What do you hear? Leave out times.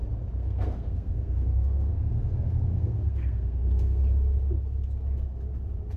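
Volvo B7TL double-decker bus's six-cylinder diesel engine and transmission heard from inside on the top deck.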